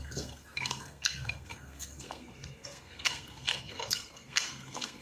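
A person eating with his fingers from a ceramic bowl: irregular soft wet clicks and smacks of chewing and of fingers working the food, over a faint low hum.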